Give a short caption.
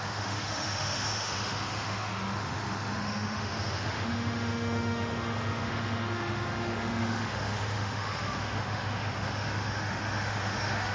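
Radio-controlled model airplane's motor and propeller whining overhead, the whine rising and falling in pitch several times as the plane passes back and forth, over a steady low hum.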